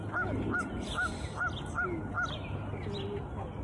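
A bird calling in a quick, regular series of short, arched calls, about four a second, that stops a little past halfway through.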